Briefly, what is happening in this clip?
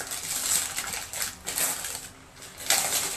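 Gift wrapping paper being torn and crumpled by hand.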